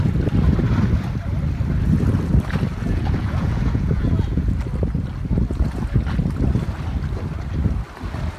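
Wind buffeting the microphone in a steady low rumble, over the wash of sea water.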